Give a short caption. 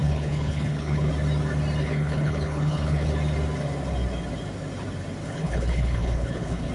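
Passenger van driving on a highway, heard from inside the cabin.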